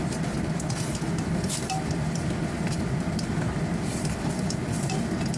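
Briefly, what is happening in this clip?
Stir-frying in a wok.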